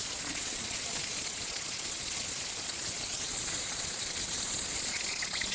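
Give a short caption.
Silver carp steaks shallow-frying in hot oil in a large metal wok.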